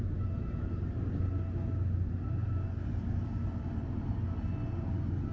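PNR PT Inka diesel train running past with a steady low rumble, while a short tone repeats about once a second.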